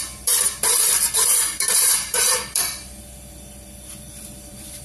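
Metal spoon stirring thin coconut milk and water in a rice cooker's non-stick inner pot, scraping and clinking against the pot in about six quick strokes, then stopping about three seconds in.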